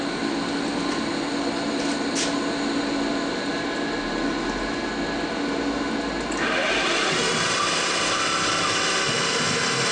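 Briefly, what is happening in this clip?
CNC milling machine running a 10 mm spot drill with flood coolant splashing over an aluminium knob, chamfering the flutes.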